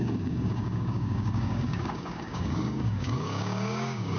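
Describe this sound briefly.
Off-road tube-frame buggy's engine revving hard and dropping back again and again as it climbs through an obstacle course, its pitch swinging up and down several times.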